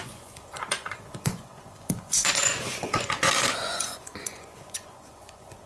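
K'nex plastic rods and connectors clicking and rattling as they are handled and snapped together, a scatter of sharp clicks with the loudest a little over two seconds in.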